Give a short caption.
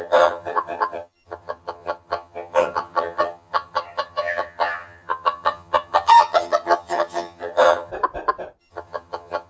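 Chickens clucking in quick runs of short, stacked clucks and calls.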